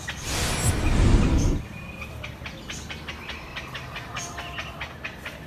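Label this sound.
bird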